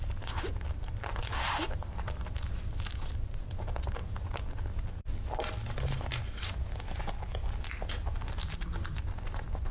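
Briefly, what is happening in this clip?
Close-miked mouth sounds of someone biting into and chewing cream puffs topped with cream and blueberries: irregular soft smacks and small crunches scattered throughout, over a steady low hum.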